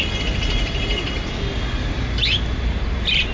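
Budgie warbling for about a second and a half, then giving two short chirps later on, over a steady low rumble.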